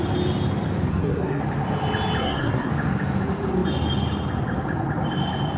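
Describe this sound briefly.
Low steady background noise, with faint high-pitched tones coming and going.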